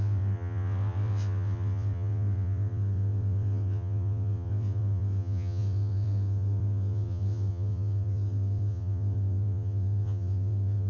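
A steady, unchanging low hum with a few faint clicks over it.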